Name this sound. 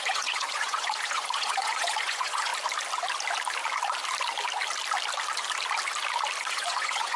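mouse click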